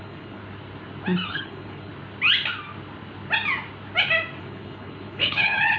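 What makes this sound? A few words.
parrot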